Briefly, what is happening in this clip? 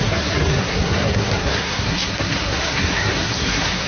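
Thunderstorm: steady heavy rain falling on surfaces with drops ticking, under a continuous low rolling thunder that swells several times.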